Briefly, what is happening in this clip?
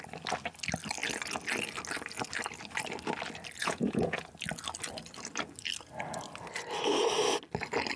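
Close-miked eating sounds: noodles slurped from a bowl of spicy malatang, with steady wet chewing and mouth clicks.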